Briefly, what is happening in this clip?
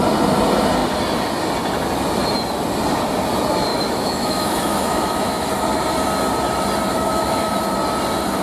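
A CrossCountry Voyager diesel-electric multiple unit runs along the platform with a steady engine hum.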